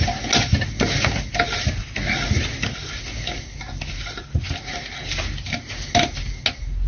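Hand tools clicking and scraping lightly and irregularly on metal, with a few sharper clicks, as work on a freshly tapped bolt thread finishes.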